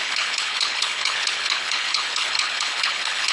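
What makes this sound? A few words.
kitchen timer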